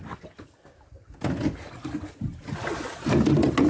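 A freshly speared mojarra being worked off a metal spear shaft against a boat's hull: scraping and knocking, sparse at first, then a dense clatter loudest near the end.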